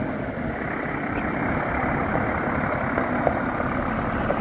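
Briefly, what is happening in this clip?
Fire engine driving past on an emergency run, its engine and tyres giving a steady road rumble.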